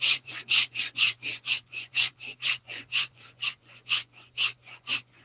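Quick, short breaths pushed through both nostrils in a steady rhythm of about four a second, a rapid yogic breathing exercise.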